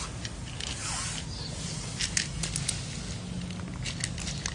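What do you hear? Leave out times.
Cats crunching dry kibble: faint, sharp crunches coming in small clusters.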